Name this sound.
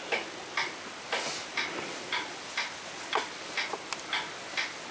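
ticking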